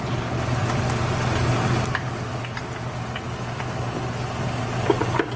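Diced potatoes and minced pork simmering in a sauce in a wok, a steady sizzle over a steady low hum.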